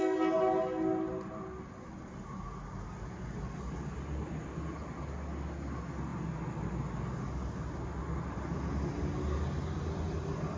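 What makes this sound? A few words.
train horn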